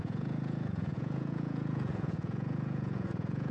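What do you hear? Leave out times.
Wolf Rugby 150cc scooter engine running steadily at low riding speed, its pitch rising and falling slightly as the throttle changes.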